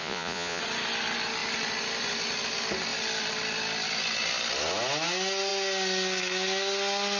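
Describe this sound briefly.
Gasoline chainsaw revved in several short bursts.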